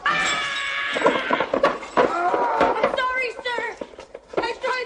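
A man's wordless yells and cries: a long held cry near the start, then excited cries that waver up and down in pitch, broken by short pauses.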